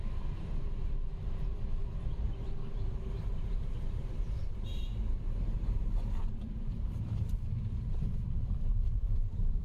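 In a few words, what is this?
car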